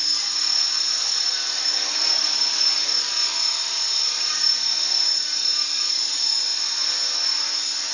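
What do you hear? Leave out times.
HK450 electric 450-size RC helicopter running in hover: its brushless motor and gears give a steady, high-pitched whine that holds its pitch, with the spinning rotors under it.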